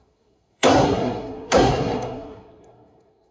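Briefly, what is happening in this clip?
Rifle gunshots fired in pairs.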